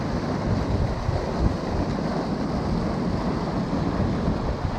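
Small waterfall spilling over a concrete wall, a steady, even rush of water.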